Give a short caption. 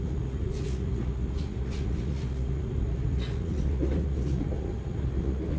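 Inside the carriage of an ES2G Lastochka electric train on the move: a steady low rumble of wheels on rail, with a hum slowly rising in pitch and a scattered few clicks of the wheels over rail joints.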